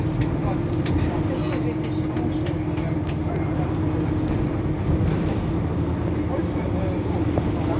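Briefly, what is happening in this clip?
Mercedes-Benz Citaro C2 hybrid Euro 6 city bus standing at a stop with its diesel engine idling, a steady hum.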